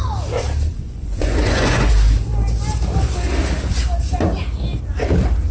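A snow brush sweeping packed snow off a car's roof and windshield, one swish of about a second, followed by two sharp knocks, over a steady low rumble. A man's call trails off at the start and faint voices come and go.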